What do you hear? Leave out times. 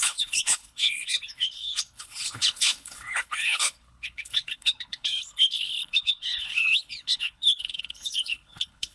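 Red-billed blue magpie calling in rapid runs of sharp chirps and squawks, mixed with short whistled glides. The bursts are broken by brief pauses.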